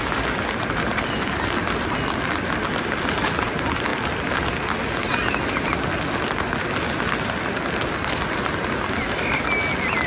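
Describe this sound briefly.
Steady rain falling and pattering on surfaces, with scattered individual drops standing out.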